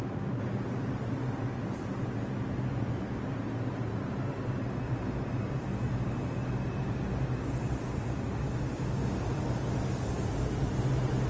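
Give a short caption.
An R142-family New York subway train running between stations: a steady rumble of wheels on rail with a low motor hum.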